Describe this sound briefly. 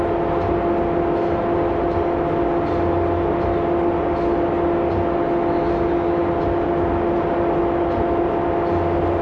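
Spray-finishing equipment running with a steady, constant-pitched hum.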